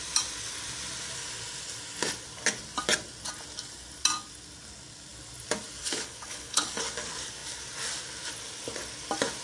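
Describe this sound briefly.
Chicken and mixed vegetables sizzling in oil in a metal pot, with a metal spoon scraping and clinking against the pot in irregular strokes as it is stirred.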